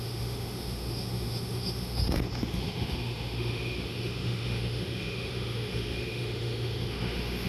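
Stationary electric train standing at a platform with its doors open, its on-board equipment giving a steady low hum. About two seconds in there is a single loud thump, just after a run of short high chirps.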